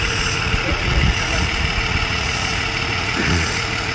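School bus engine idling steadily, with a louder low rumble about a second in and a shorter one near the end.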